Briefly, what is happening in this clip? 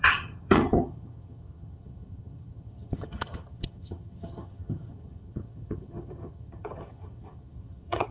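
Phillips screwdriver turning a countersunk screw out of a subwoofer's amplifier panel, with scattered clicks and scrapes from the bit working in the screw head.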